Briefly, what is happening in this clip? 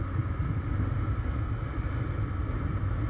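Motorcycle riding steadily at highway speed, heard from a camera mounted on the bike or rider: an even engine drone mixed with wind and road noise.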